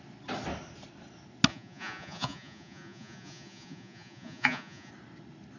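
Small sharp clicks from handling a brass lock cylinder and small steel tools: two crisp clicks about three seconds apart, a softer tap between them and a brief rustle near the start.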